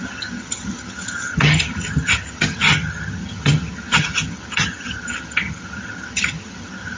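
Metal fork cutting and digging into a whipped-cream-frosted cake, making a string of irregular soft taps and clicks, the sharpest about a second in.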